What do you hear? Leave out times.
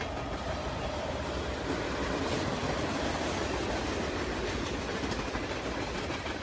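Norfolk Southern freight train led by an EMD SD70: the locomotive's air horn sounds two long blasts.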